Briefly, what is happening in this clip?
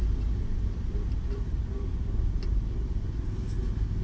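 Steady low rumble of a 2020 Daihatsu Xenia driving slowly, engine and tyre noise heard from inside the cabin.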